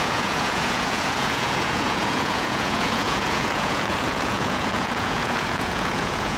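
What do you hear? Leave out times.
Steady rain falling.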